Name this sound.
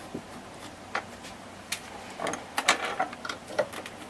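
screwdriver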